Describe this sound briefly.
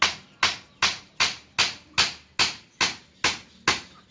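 Hammer driving nails into a wooden post.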